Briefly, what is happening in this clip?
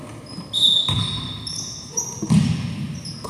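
Basketball game on a hardwood gym floor: the ball bouncing, short high sneaker squeaks now and then, and players' voices, echoing in a large hall.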